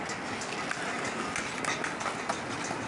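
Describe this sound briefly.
Skateboard wheels rolling over concrete with a steady rumble.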